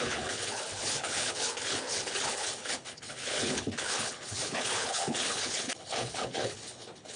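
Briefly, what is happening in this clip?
Irregular rustling, crinkling and knocking from hands working foil-faced bubble insulation and a coil of electrical cable along a wall.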